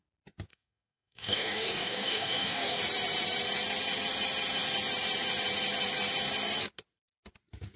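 Cordless drill running steadily for about five and a half seconds, its bit drilling out the rivet that holds a die-cast toy car's baseplate, then cutting off. A few light clicks of handling come before and after.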